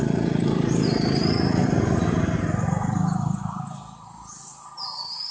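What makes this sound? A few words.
vehicle engine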